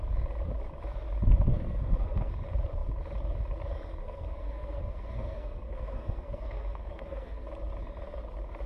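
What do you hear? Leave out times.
Wind and riding noise on a GoPro carried on a mountain bike climbing a concrete track: a steady low rumble.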